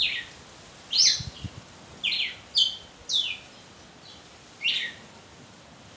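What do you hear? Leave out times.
Campina, a small Brazilian seedeater, chirping in its cage.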